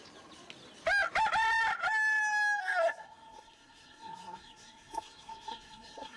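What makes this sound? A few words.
rooster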